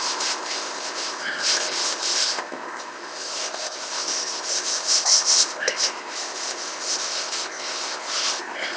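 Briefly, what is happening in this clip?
Hand-sanding a cabinet door with an abrasive pad: a quiet, irregular hiss of back-and-forth rubbing strokes, swelling and easing as the pressure changes.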